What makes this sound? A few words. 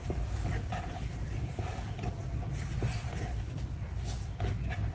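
dough kneading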